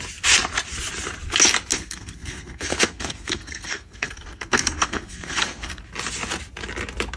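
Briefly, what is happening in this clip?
Packaging being handled and opened by hand: irregular rustling and tearing.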